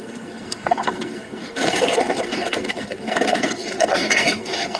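Clothing rustling and brushing close to the microphone, with a few light clicks and knocks, the sharpest about three and a half seconds in.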